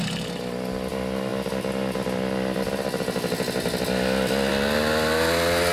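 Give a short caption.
Romet Ogar 200 moped's Czech-built 50 cc two-stroke engine running under way as it is ridden.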